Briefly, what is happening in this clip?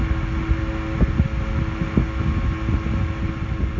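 Antique Westinghouse brass-bladed desk fan running: a steady motor hum over a rush of air.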